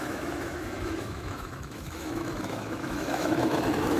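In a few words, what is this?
skateboard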